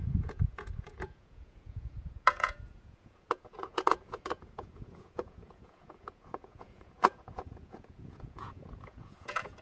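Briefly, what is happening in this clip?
Small handling sounds of a bread maker being taken apart with a screwdriver: scattered sharp clicks and taps of the tool and small screws against the plastic case.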